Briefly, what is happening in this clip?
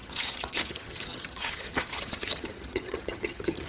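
A man biting into and chewing a deep-fried beef cheburek, its crisp fried crust crunching. Short crunches and clicks come irregularly throughout.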